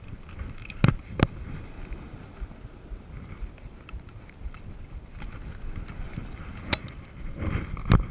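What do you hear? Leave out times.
Irregular sharp clicks and knocks of hands working with pliers, tackle and a small bluefish being unhooked, with a sleeve brushing close to the camera, over a steady background hiss.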